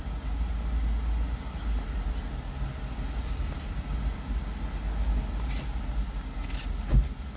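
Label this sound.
rumble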